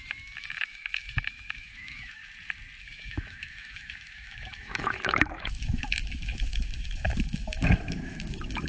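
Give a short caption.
Water sloshing and gurgling around an underwater camera.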